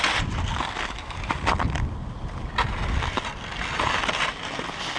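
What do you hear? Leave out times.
Dog sled gliding over packed snow behind a running husky team: a steady scraping rush of the runners.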